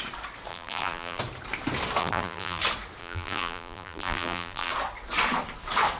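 Footsteps on the rocky, debris-strewn floor of a mine tunnel, about two steps a second.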